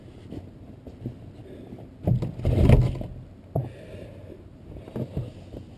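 Handling noise on a wooden-framed skin-on-frame canoe: rustling and knocks through the hull as gear is moved against it. The loudest cluster comes about two to three seconds in, then a few single knocks and a last burst before it cuts off.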